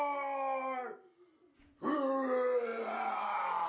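A man's voice letting out two long, drawn-out cries without words, play-acting a transformation into the Hulk; the first lasts about a second, and the second, from about two seconds in, is longer and rougher, its pitch sinking.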